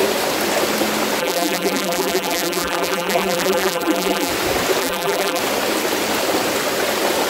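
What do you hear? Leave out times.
Shallow rocky creek trickling over stones, a steady rush of water.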